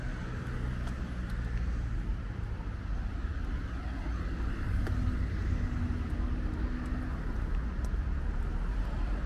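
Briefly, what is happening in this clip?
City street traffic: cars running along the road with a steady low engine rumble and tyre noise.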